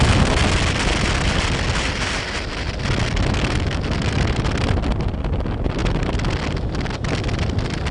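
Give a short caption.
Steady rush of wind and tyre noise from a BMW F800GS motorcycle on the move, with the engine buried underneath.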